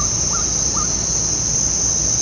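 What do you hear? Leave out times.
Nature ambience.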